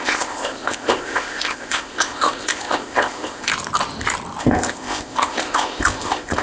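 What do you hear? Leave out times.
A person biting into and chewing deep-fried soft-shell crab: a run of irregular, crisp crunches.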